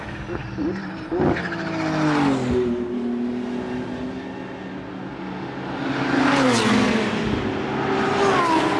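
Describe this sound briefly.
BMW M4 GT3's twin-turbo 3.0-litre straight-six P58 engine at racing speed, passing close. Its pitch drops in several steps as it downshifts under braking.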